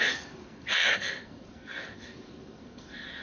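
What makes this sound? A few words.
gasping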